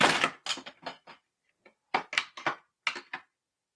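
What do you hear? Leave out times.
Hard plastic of a Meiho VS-7055N tackle box and a rod-holder mounting plate knocking and clicking as they are handled and fitted together.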